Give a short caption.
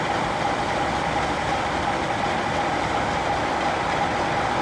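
Class 37 diesel locomotive with an English Electric engine running slowly past, hauling tank wagons.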